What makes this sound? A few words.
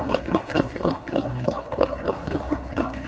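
pig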